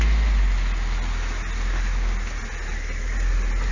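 Opel Frontera A Sport's engine running as the 4x4 drives slowly through tall weeds, heard from inside the cabin as a steady deep drone that dips slightly about two seconds in.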